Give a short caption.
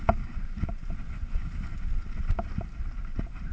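Mountain bike descending a rough dirt downhill trail. The tyres rumble and wind buffets the microphone, with frequent sharp, irregular clicks and clatters as the bike rattles over rocks and roots.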